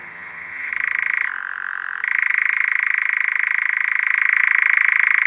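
A high, steady, rapidly pulsing trill that starts about half a second in, dips briefly, then carries on evenly.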